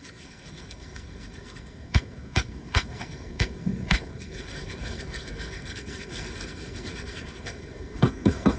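Sharp knocks: five about half a second apart, then after a pause a quicker run of six at about five a second, over a faint hiss that cuts off suddenly.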